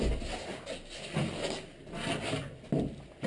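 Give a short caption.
Footsteps and the rustle of clothing and gear as airsoft players move crouched across a debris-strewn concrete floor, with a few dull thumps.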